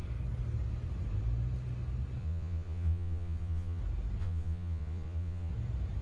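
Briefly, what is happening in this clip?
SUV engine running under load, heard from inside the cabin as the vehicle is pulled through deep snow on a tow strap.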